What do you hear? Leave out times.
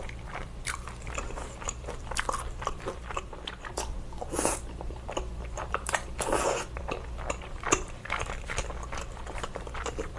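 Close-miked chewing of chewy rice cakes (tteokbokki) and fried snacks: a dense run of wet mouth clicks and smacks over a steady low hum.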